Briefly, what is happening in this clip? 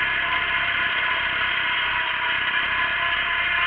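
Wheel Horse garden tractor engine running steadily, pulling a single-bottom plough through the soil.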